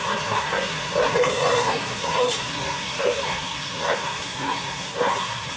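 A dog yipping in a run of short, high calls, two or three a second, which stop near the end.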